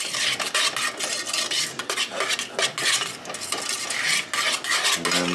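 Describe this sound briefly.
A utensil stirring a thick, chunky sauce in a stainless steel saucepan, with a continuous run of scrapes and clinks against the metal pan.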